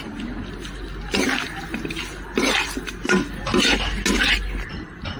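A spoon stirring chicken pieces in a metal kadai, scraping and clinking against the pan about five times in the second half.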